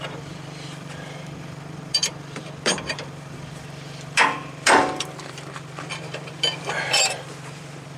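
Sharp metal clinks and pops, about seven of them spread out with the loudest pair about four and a half seconds in, from wrenches working the screw of a ball joint press on a truck's steering knuckle as the press forces the seized ball joint out. A steady low hum runs underneath.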